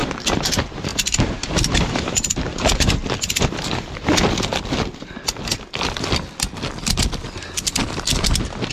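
Irregular crackling and rustling of a plastic tarp being handled and pulled, with many scattered sharp clicks.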